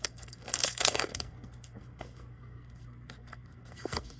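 Foil wrapper of a Pokémon booster pack crinkling for about a second and a half as the cards are slid out of it, then faint clicks of the cards being handled, with one sharper tap near the end.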